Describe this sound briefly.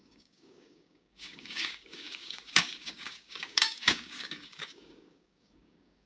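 Rustling and scraping handling noises as car clutch discs are picked up and turned over in gloved hands, with a few sharp clicks as the parts knock together.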